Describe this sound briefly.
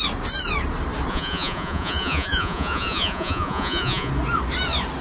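Young kittens mewing over and over.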